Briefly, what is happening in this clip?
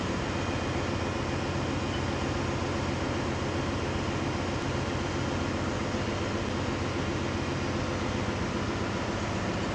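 Steady, loud engine-room machinery noise from a ship's running engines, a constant drone with a low hum.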